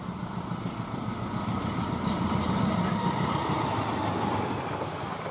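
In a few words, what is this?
train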